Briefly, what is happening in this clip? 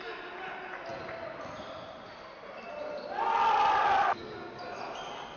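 Indoor basketball game echoing in a large gym hall: the ball bouncing on the court and players' voices.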